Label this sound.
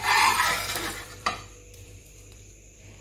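spatula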